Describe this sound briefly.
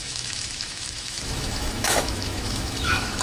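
Buttered bread sandwich frying on a hot non-stick flat pan: a steady sizzle.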